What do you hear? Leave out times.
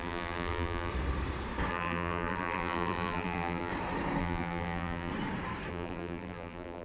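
City street traffic.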